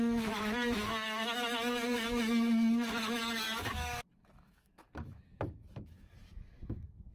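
Cordless drill with a spade bit running under load as it bores into a softwood batten, a steady motor whine that dips in pitch briefly as the bit bites. It stops abruptly a little under four and a half seconds in, followed by light knocks of the wood being handled.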